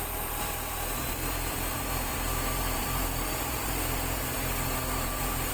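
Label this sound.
crane engine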